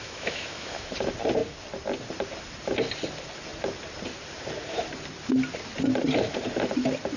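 Rotax 912 dry-sump oil tank gurgling as the propeller is pulled through by hand: an irregular burp, gurgle or murmur of air pushed up the return line from the sump, the sign that the remaining oil has been moved back into the tank. The gurgles get louder about halfway through.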